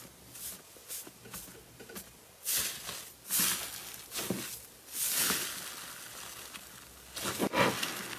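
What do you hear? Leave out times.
Hands squishing, poking and stretching slime: irregular sticky pops, crackles and squelches as the slime is pressed and pulled apart.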